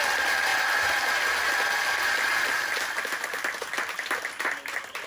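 Guests applauding with voices cheering, the applause thinning out to scattered single claps and fading over the last couple of seconds.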